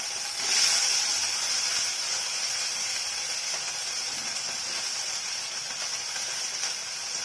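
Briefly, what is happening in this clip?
Chopped potato, capsicum and onion sizzling in hot oil in a stainless steel kadai, with a few faint clicks.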